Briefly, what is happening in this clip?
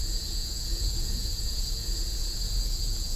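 A chorus of insects trilling steadily at two high pitches, with a low rumble underneath.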